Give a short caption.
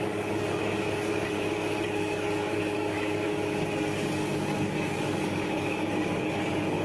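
Rice huller milling paddy.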